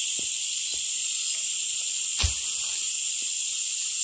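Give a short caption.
A steady, high-pitched chorus of insects, crickets or cicadas, chirring outdoors.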